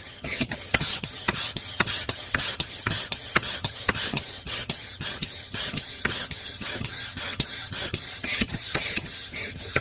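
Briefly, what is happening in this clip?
Manual air pump inflating a vinyl inflatable rooster, a quick, even rhythm of pumping strokes pushing air through the valve.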